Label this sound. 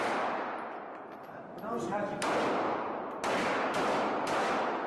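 pistol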